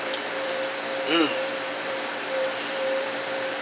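Steady hum of refrigerated drink coolers, with a man's short 'mmm' of approval about a second in.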